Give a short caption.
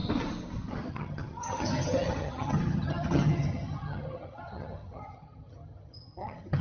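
A futsal ball being kicked and bouncing on an indoor sport-court floor: several dull thumps.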